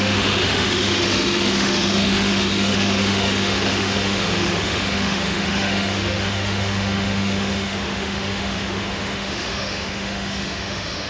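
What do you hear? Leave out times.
KA 112 Mutiara Selatan passenger train moving along the station track: a continuous rumble of the coaches.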